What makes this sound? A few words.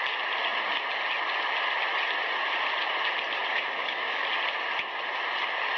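rain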